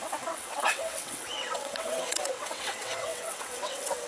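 Brahma and Cochin chickens clucking softly, a run of short, low, bending clucks, with a few sharp clicks scattered among them.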